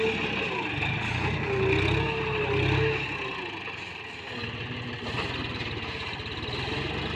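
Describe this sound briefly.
John Deere tractor's diesel engine running under front-loader work, its revs rising and falling repeatedly as the hydraulic loader lifts and dumps sand.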